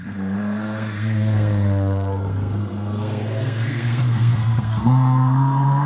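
Historic rally cars at full throttle on a gravel-free tarmac special stage, the engine revs climbing and dropping with gear changes as the cars pass close by one after another.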